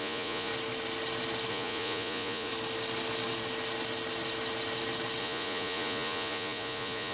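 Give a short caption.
Mini lathe running steadily with a high whine as an end mill held in its chuck cuts a slot in a metal workpiece.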